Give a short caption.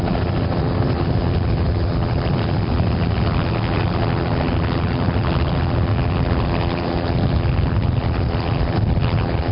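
Steady engine drone of the aircraft carrying the camera, heard from on board.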